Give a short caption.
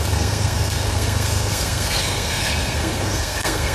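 Outdoor ambience.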